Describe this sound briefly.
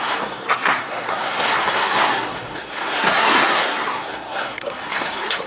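Footsteps scuffing on a dirt path and rustling noise as someone walks under garden foliage, with faint voices in the background.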